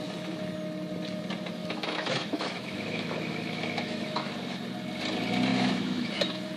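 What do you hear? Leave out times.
Jeep Cherokee XJ engine running at low crawling revs, rising and falling in swells as the truck climbs over boulders, with a few sharp knocks along the way.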